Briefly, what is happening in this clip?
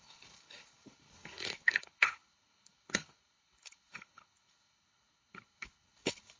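Small plastic Lego pieces being handled and pressed together, giving scattered clicks and short scrapes in a few brief clusters.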